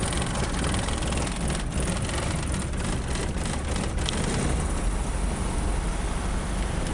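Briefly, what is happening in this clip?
Fournier RF-5 motor glider's engine running at low power, heard from inside the cockpit with wind and wheel noise as the aircraft rolls along the runway after landing.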